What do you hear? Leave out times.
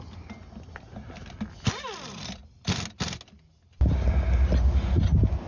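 Handheld impact wrench running shorter lug nuts onto a wire-wheel adapter hub.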